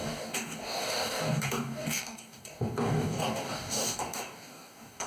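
Handling of a small metal hook-and-eye latch being fitted to a cage panel with a hand tool: a stretch of scraping and rustling, then a few light, sharp clicks of metal and tool.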